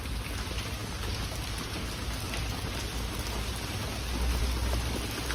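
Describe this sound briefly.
Steady rain falling, with scattered drops ticking on nearby surfaces.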